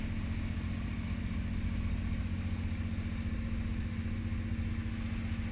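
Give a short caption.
A ship's engine running steadily, a constant low drone heard inside the wheelhouse, with an occasional light knock.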